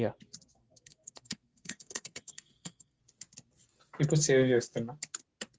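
Computer keyboard being typed on: a quick, uneven run of keystrokes lasting about three seconds, then stopping.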